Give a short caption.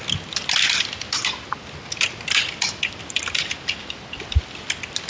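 Computer keyboard typing.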